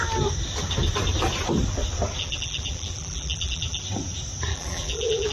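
Crickets chirping faintly in short, rapid pulse trains that repeat through the second half, with a few faint taps in the first couple of seconds.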